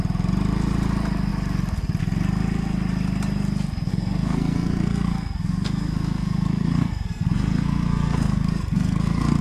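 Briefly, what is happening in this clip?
A small engine running steadily.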